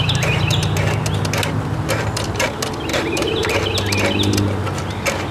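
Light clicks and knocks of a metal radio chassis being handled and fitted back into its cabinet, the sharpest about one and a half seconds in and again near the end. Birds chirp throughout over a steady low hum.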